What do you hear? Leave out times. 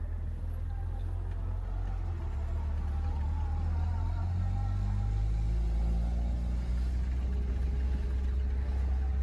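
Tofaş Şahin with an SS Magnum aftermarket exhaust, heard from inside the cabin while driving: a loud, deep exhaust drone.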